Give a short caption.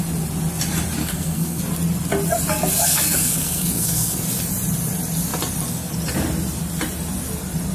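Butter sizzling as it melts in a hot stainless steel saucepan on a gas burner.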